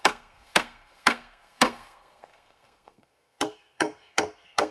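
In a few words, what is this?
hammer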